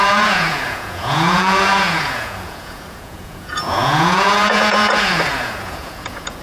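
A small electric motor runs up to speed, holds a steady hum and winds down, three times; a few sharp clicks sound during the third run.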